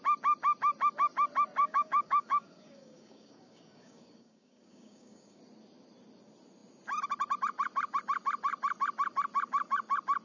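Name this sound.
zebra dove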